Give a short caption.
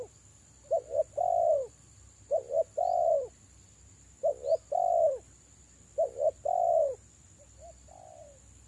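Spotted dove cooing over and over.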